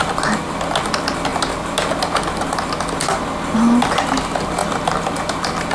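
Computer keyboard typing: quick, irregular runs of key clicks, with the steady hiss of a fan behind.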